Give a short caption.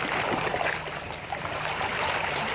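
Sea water lapping and sloshing quietly against a rocky shore, with scattered small ticks and splashes.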